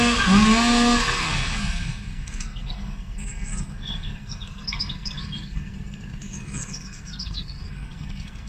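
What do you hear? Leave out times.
Chainsaw revving in bursts, its engine pitch swinging up and down as the throttle is worked.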